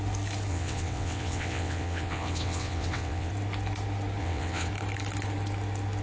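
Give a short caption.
Thick batter being poured from a bowl into a baking dish of pitted cherries, with small wet squishing and pattering sounds and scattered light clicks, over a steady low hum.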